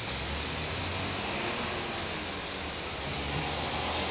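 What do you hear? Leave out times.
Highway traffic: vehicles passing in a continuous rumble and rush.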